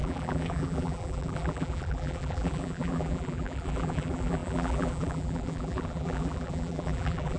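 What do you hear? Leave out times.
Off-road vehicle running steadily at speed on a sandy dirt track, with a low, even engine and drivetrain drone and wind buffeting the microphone.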